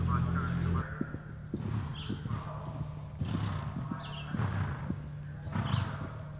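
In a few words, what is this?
horse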